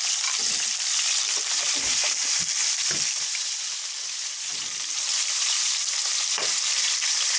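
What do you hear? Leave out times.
Raw chicken pieces sizzling in hot oil in a frying pan; the sizzle starts suddenly as the first piece goes in and swells and eases as more pieces are added.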